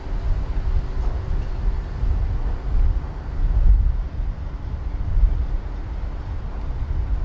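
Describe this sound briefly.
Wind buffeting an outdoor microphone: a heavy low rumble that rises and falls in gusts, with a faint steady hum underneath for part of the time.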